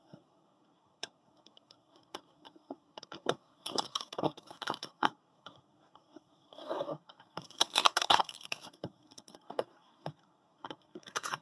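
Plastic ice cube tray being twisted to free the cubes: scattered clicks, then three bursts of crackling and cracking as the ice pops loose.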